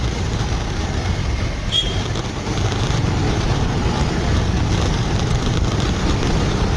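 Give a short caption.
Motorbike riding through city traffic.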